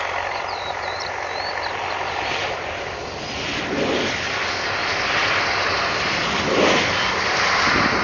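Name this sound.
motor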